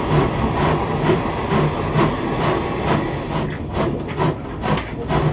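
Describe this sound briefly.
Zucchini rubbed over a metal box grater in repeated strokes.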